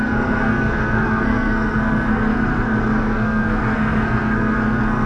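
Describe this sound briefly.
JCB Fastrac 4220 tractor's diesel engine running steadily under load as it pushes a front snow plow through snow.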